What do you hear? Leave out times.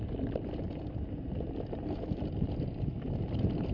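Mountain bike riding down a dirt singletrack: a constant rumble of the tyres over dirt and stones, with frequent knocks and rattles from the bike.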